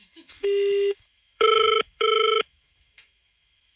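Telephone line tones heard by the caller: two short steady beeps, then, about one and a half seconds in, a buzzing double-ring ringback tone (two short rings in quick succession), the sign that the called phone is ringing.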